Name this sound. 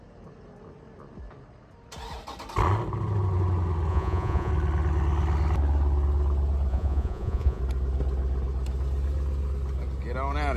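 car engine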